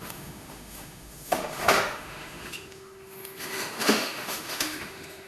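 Refrigerator being opened and loaded: a few sharp knocks and clatters of the door and shelves as a metal springform pan on a wire trivet sling is carried in, with a faint steady hum starting about two seconds in.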